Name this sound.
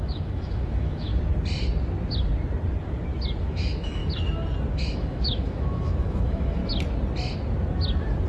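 bird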